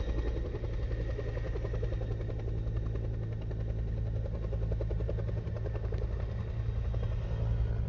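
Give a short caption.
A firefighting helicopter with a bucket slung on a long line is flying at a distance. Its rotor sound is mixed with the steady engine and road noise of the moving vehicle it is heard from.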